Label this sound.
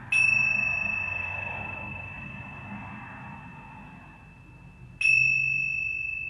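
tingsha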